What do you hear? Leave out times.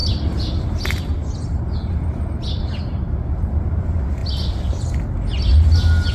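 Small birds chirping now and then in short high calls, over a steady low rumble of street background noise.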